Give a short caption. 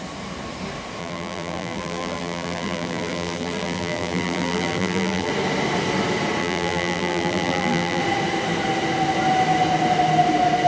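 Southeastern electric multiple-unit train running into the platform and braking.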